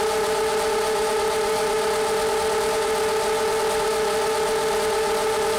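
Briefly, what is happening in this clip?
FPV quadcopter's brushless motors and propellers whining steadily, one droning tone with several overtones.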